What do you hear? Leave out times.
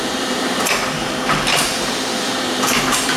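Sharnoa HPM 30 vertical machining center's carousel tool changer swapping tools, with several sharp mechanical clunks over the machine's steady hum.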